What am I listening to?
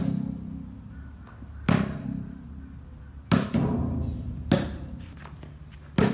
bouncing ball small echo
The sound of our basketball bouncing in a tall-roofed structure that produced a slight echo on the metal ceiling. Enhanced the echo noise with a reverb effect.
bouncing, bounce, dribble, ball, concrete, basketball, sport, basket, banging, dribbling